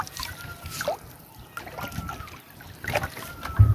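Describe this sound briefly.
Wet fishing net being hauled hand over hand out of a lake into a boat: water dripping and splashing off the mesh.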